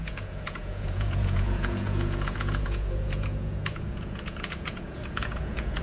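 Computer keyboard keys clicking irregularly as a password is typed, over a low steady hum.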